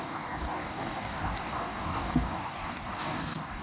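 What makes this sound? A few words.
stream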